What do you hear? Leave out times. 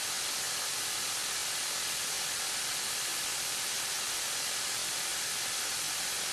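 Loud, steady TV static: an even white-noise hiss with no change, sharpest in the high end.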